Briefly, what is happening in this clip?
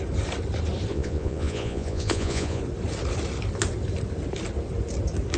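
Guinea pigs chewing and tugging at hay, heard as faint irregular rustling and crunching with a few sharper clicks, over a low steady hum.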